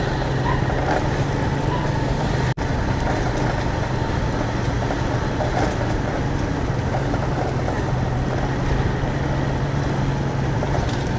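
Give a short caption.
Kawasaki Fury 125 motorcycle engine running steadily at low speed under wind and road noise, picked up on a phone.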